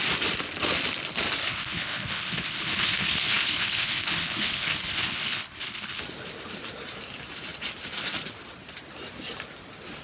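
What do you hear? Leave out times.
Clear plastic wrapping crinkling and rustling as it is pulled at by hand to get it open.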